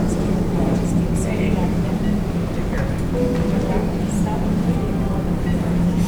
MSP Airport Terminal 2 - Terminal 2 Gate H12
The sounds of Gate H12 in Terminal 2 at the Minneapolis St Paul International Airport